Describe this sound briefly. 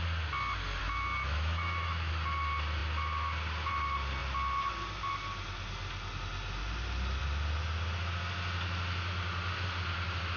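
Diesel engines of a John Deere 624J wheel loader and a hydraulic excavator running and revving.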